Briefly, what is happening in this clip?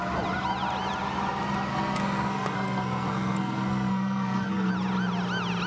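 Several fire truck sirens sounding together as a line of old fire engines drives past.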